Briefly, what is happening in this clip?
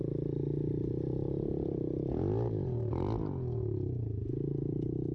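Pit bike engine running under way over rough grass.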